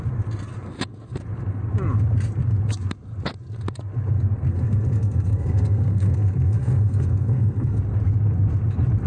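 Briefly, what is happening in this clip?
Car cabin noise while driving: a steady low road and engine rumble.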